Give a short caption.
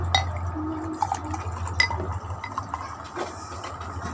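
An orange drink pouring from a bottle into a drinking glass as the glass fills.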